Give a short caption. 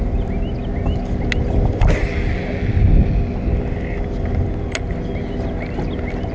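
Choppy lake water lapping and ticking against a bass boat's hull.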